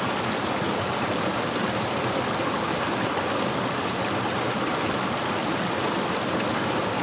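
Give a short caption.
Mountain stream rushing over and between boulders in a short cascade: a steady, unbroken water rush.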